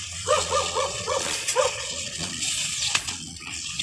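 A dog barking, a quick run of about five short barks in the first two seconds.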